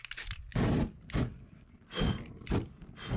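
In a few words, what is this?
spray can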